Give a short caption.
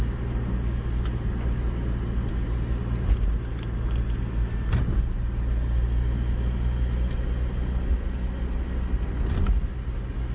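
Steady low rumble of a car driving on a wet road, heard from inside the cabin: engine and tyre noise.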